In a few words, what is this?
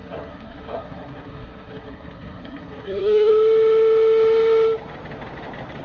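steam locomotive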